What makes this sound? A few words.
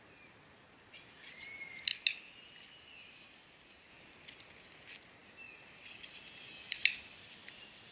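clicker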